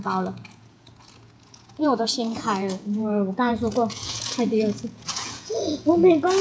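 Thin plastic wrapper around a squishy toy crinkling as it is handled and pulled open, crackling most in the second half, alongside a woman talking.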